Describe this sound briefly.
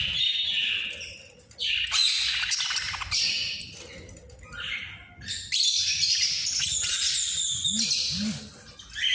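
Several budgerigars warbling and chattering: long runs of high chirps and squawks with brief pauses between them.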